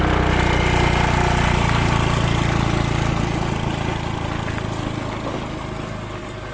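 Small motorcycle engine running as the bike rides off down a lane, loudest at first and fading steadily into the distance.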